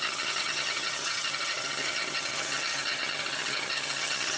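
Electric arbor motor spinning an 80-grit abrasive nylon bristle brush against a steel handsaw blade, a steady scrubbing rasp over the motor's hum as the brush strips surface rust from the blade.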